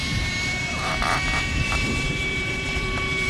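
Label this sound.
model aircraft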